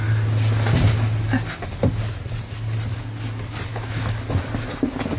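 Puppies scuffling and playing on a mat: a faint patter of paws and a few soft knocks, over a steady low hum.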